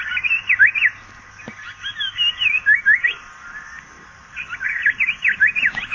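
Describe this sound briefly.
Asian paradise flycatcher calling.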